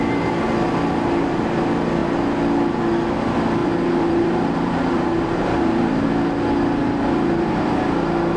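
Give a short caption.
Pullman-Standard R46 subway cars rolling slowly through a station: a steady rumble with a low hum and a faint whine that climbs slowly in pitch.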